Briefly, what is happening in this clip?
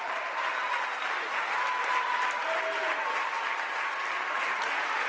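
Theatre audience applauding steadily, with some voices cheering over the clapping.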